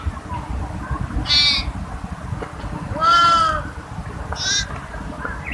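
Goats bleating: three faint calls, the middle one, about three seconds in, the longest and loudest.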